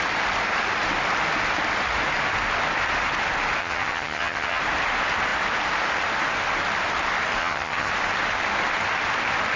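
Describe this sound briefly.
Sustained audience applause, steady and unbroken, with many hands clapping at once.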